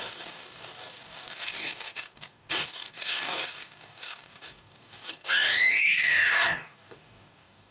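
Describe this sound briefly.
Clear plastic oven-roasting bag crinkling and rustling as a raw stuffed chicken is slid into it and the bag is smoothed down over the bird.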